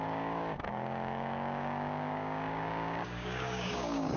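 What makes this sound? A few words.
car exhaust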